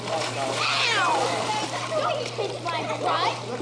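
Voices with high, swooping squeal-like calls about a second in, over light splashing of water in a pool.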